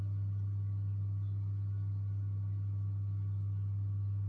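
Steady low hum of a reef aquarium's sump equipment running, with the Jecod DC return pump pumping.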